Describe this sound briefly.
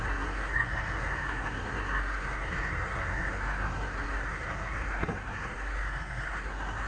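1999 Chevrolet step-van school bus engine idling steadily with the hood open.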